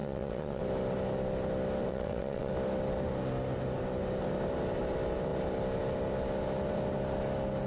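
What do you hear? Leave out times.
Motorcycle engine running under way, holding a steady pitch.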